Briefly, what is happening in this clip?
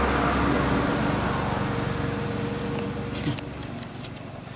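A motor vehicle passing.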